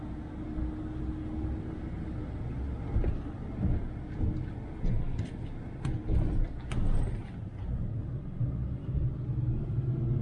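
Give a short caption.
Ram Promaster van driving slowly, heard from inside the cabin: a steady low rumble of engine and tyres on the road.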